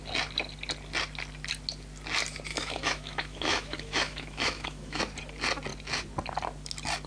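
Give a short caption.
Close-miked eating.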